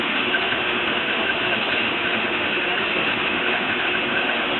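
Steady rainfall during a thunderstorm, an even hiss with no thunderclap or other sudden sound.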